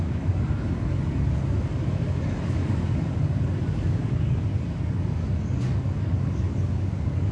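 Steady low rumble of street traffic noise, with a short faint high tone about four seconds in and a single click near six seconds.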